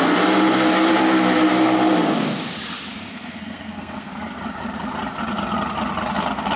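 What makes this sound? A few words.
drag car engine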